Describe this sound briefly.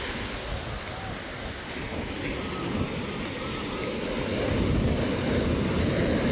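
Surf washing onto the beach, with wind rumbling on the microphone.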